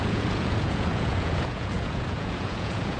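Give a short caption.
Homemade light aircraft's engine and propeller running steadily in flight, heard from an onboard camera with heavy wind rush over the microphone.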